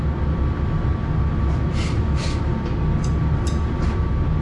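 A kitchen fan's steady low hum, with a faint steady tone, and a few short hissing scrapes from chopsticks working in a frying pan of curry during the second half.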